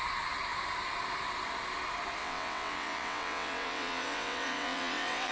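Dark ambient drone: a steady rumbling hiss with a few faint held tones that fade in and out.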